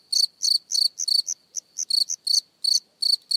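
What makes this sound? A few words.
cricket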